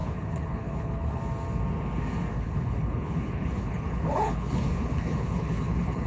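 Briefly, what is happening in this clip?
Inside the cabin of a Meitetsu 2000-series μSKY electric train running along the line: a steady low rumble of wheels on rail with scattered short clicks from the track, and faint steady and slowly gliding tones from the running gear.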